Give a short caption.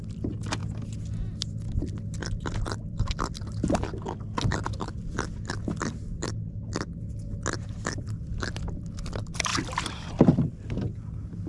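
Irregular clicks, knocks and scrapes of fishing tackle being handled aboard a kayak.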